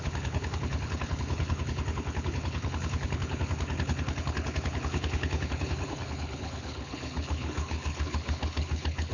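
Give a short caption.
Walking tractor's single-cylinder diesel engine running loud through a straight, open exhaust pipe, with a fast, even thudding beat.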